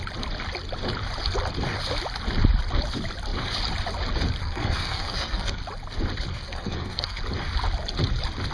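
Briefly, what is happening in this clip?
Small Sunfish sailboat under sail: water rushing and splashing along the hull, with wind gusting over the microphone in low rumbles that rise and fall.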